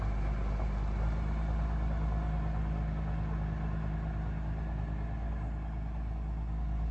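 Small narrow-gauge diesel locomotive's engine running with a steady low hum as the loco moves slowly along the track.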